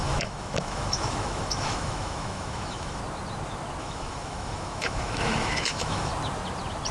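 Air rifle target shooting: four sharp cracks in two pairs, the .22 break-barrel spring-piston rifle firing and pellets striking the targets, one pair under half a second in and another about four and a half to five and a half seconds in. Small birds chirp faintly between them.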